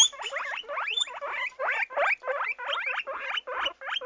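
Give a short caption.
A run of different animal calls.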